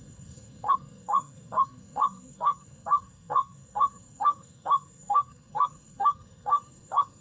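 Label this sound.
waterhen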